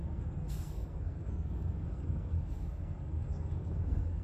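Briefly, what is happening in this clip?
Wind buffeting and road noise in an open-top convertible on the move: a steady low rumble.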